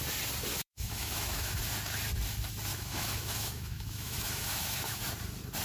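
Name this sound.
foil mat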